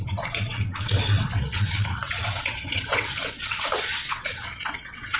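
People eating at a table: wet chewing, lip smacks and small clicks, irregular and close to the microphone, over a faint low hum.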